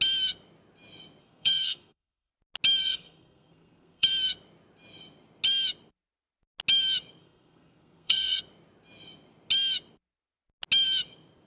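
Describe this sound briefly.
Blue jay giving harsh 'jay' calls.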